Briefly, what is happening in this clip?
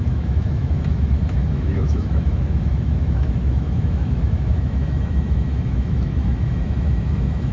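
Steady low rumble inside the passenger cabin of a jet airliner on its descent: engine and airflow noise.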